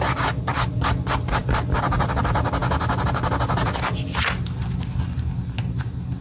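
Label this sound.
sandpaper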